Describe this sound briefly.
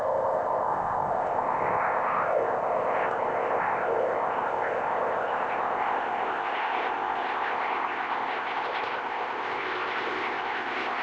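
Jet engines of a formation of Black Eagles T-50B jets flying past overhead.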